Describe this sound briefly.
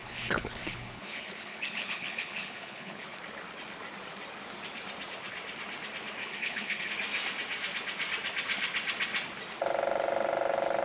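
Outdoor animal chorus: fast, high, pulsing calls that swell and fade in waves.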